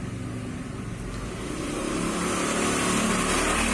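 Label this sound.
motor vehicle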